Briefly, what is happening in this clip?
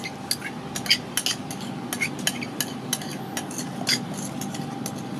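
Metal spoon and fork clinking and scraping against a metal tray and a sauce jar, many short sharp clicks over a steady low hiss, as sauce and chili oil are spooned onto cooked noodles.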